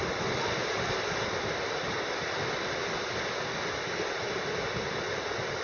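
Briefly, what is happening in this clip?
Ocean surf breaking and washing up a sandy beach, a steady rush of water.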